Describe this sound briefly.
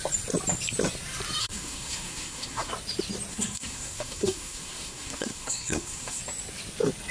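Piglets grunting in short, scattered grunts, with chickens calling in the background and small high chirps.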